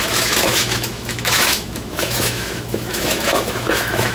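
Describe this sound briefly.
Clear plastic film on a rolled diamond-painting canvas crinkling and rustling as the canvas is unrolled and smoothed flat by hand, in scattered short crackles.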